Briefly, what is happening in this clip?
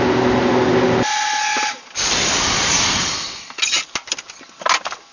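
Harvest Right freeze dryer and its vacuum pump running steadily in the drying cycle, a mechanical hum with a few steady tones.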